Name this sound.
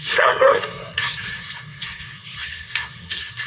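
dog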